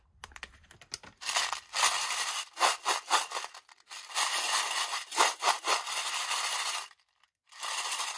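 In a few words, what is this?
candy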